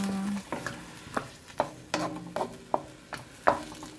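A spatula stirring chicken pieces and onions in a metal wok, knocking against the pan two or three times a second, each knock ringing briefly, with the food sizzling faintly.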